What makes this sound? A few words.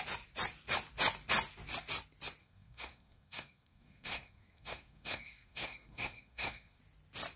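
spray can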